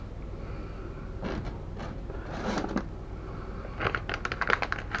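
Light scratchy rustling from hands handling seasoning over baking paper, then a quick run of sharp crinkling crackles about four seconds in, lasting just over a second.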